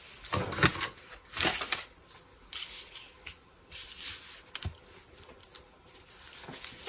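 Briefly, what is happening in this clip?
Small handling sounds of a glue stick and paper: a few soft knocks and clicks as the stick and its cap are handled.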